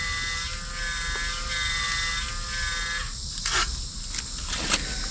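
Rigaku handheld laser metal analyzer giving a steady electric buzz as it fires at a thick piece of scrap aluminum to read its alloy. The buzz stops about three seconds in, and two faint clicks follow.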